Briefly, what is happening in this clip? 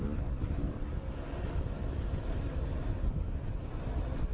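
Dirt bike engine running as the bike rides a rough, rocky trail, its note rising briefly a few times as the throttle is opened. Wind rumble on the microphone runs under it.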